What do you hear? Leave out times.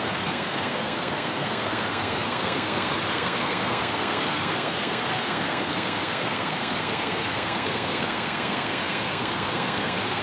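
Steady rush of a small forest waterfall: a clear mountain stream cascading over boulders, running full after heavy rain.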